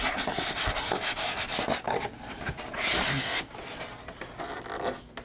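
Styrofoam packing insert rubbing and scraping against the cardboard box as it is worked loose and lifted out, with many small crackles. It is loudest about two to three seconds in, then dies away.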